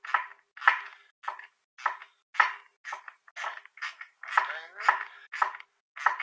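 Nuts and bolts on a bike rack being tightened with a 10 mm spanner: a run of short, irregular strokes of metal on metal, about two a second.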